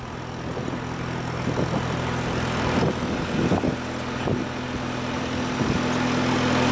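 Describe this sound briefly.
Wisconsin THD air-cooled gas engine running steadily on a roofing conveyor.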